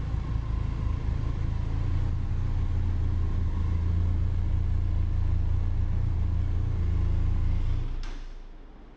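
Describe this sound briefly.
BMW R1200 GS boxer-twin engine running loud.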